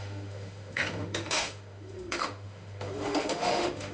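Kitchenware knocking against a small nonstick pan as dry coconut powder is tipped in from a cup: a few sharp knocks, then a rougher scraping stretch near the end.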